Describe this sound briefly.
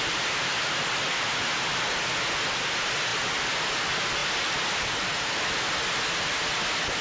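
A long string of firecrackers going off as one continuous, dense crackle.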